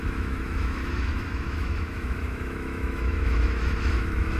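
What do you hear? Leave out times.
Suzuki dual-sport motorcycle engine running at low road speed, heard from a camera mounted on the bike, its pitch drifting gently with the throttle.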